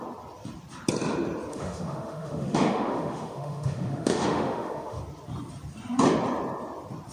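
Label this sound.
tennis ball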